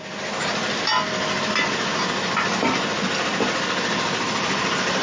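Steel parts of a hay-spear frame clanking as they are handled and set against each other: one sharp, ringing metal clank just after the start, then several lighter knocks over a steady background noise.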